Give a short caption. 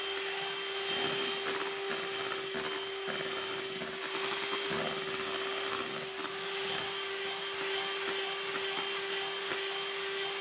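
Electric hand mixer running with a steady motor whine, its twin beaters whipping an egg, sugar and baking powder batter in a glass bowl.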